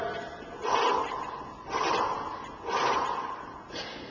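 A man breathing hard through his mouth while sprinting in place, with a loud exhale about once a second.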